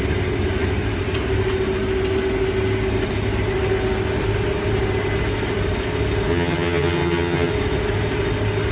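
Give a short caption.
Combine harvester running steadily while it cuts wheat, heard from inside the cab: an even engine-and-machinery drone with a held low hum, and faint light ticks now and then.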